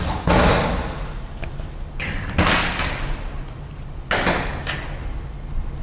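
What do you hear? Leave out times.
A steady low hum with a series of dull thumps and noisy bursts over it, about four of them.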